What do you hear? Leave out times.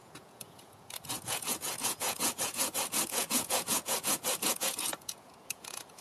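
Bow saw cutting a small notch into a branch.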